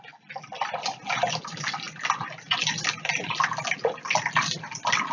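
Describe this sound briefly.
Broth pouring from a carton into a glass measuring bowl.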